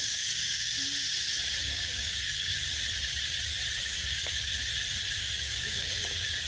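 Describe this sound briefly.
Loud, steady drone of an insect chorus, high-pitched and unbroken.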